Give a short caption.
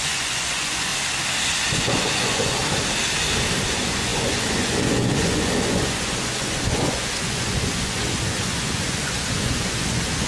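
Thunderstorm: steady rain hiss.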